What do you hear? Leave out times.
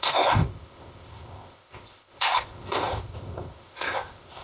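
Cutlery clinking and scraping against a plate while eating.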